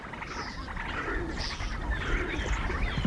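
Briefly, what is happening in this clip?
Wild animal calls.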